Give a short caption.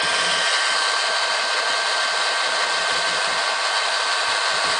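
Old 7.2-volt cordless drill running steadily with a motor whine, spinning a plastic trolling-motor propeller on threaded rod in the water, its batteries nearly worn out.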